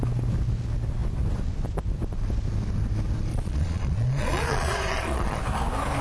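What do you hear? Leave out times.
A rally car's engine coming down a gravel stage.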